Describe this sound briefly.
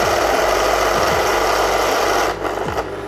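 Fellow Ode Brew Grinder's flat burrs grinding a 15 g dose of whole coffee beans: a loud, steady grinding noise.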